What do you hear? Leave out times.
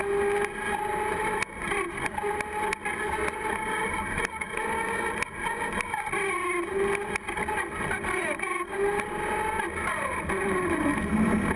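Traxxas Slash RC truck's motor whining as it drives, the pitch rising and falling with the throttle, over a steady rush of road noise.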